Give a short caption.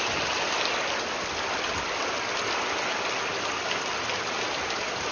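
Heavy downpour: a steady hiss of rain pelting wet asphalt and puddles.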